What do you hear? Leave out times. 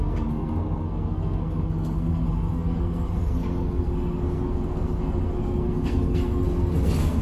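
A route bus's engine heard from inside the cabin, running on the road with a heavy low rumble. Its pitch rises and falls through gear changes.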